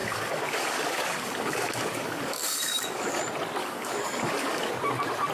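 Flowing river water lapping and running against a small boat's hull, with a brief high hiss about halfway through.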